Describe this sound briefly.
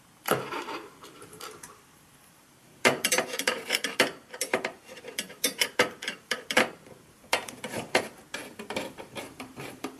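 Hand screwdriver backing screws out of the sheet-metal inverter board cover of an LCD TV, in runs of rapid clicking with short pauses between screws.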